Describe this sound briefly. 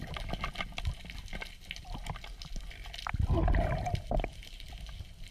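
Muffled water sounds picked up by an underwater camera.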